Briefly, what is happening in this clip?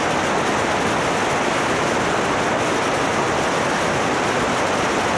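Steady rush of wind over the microphone of a camera mounted on a moving motorcycle, an even roar with no distinct engine note.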